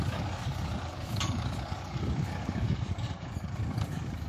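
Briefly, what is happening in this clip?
Diesel tractor engines running: a Massey Ferguson 385 with a loaded trolley and a tractor front-end loader scooping soil and tipping it into the trolley. A few sharp knocks stand out over the steady engine rumble.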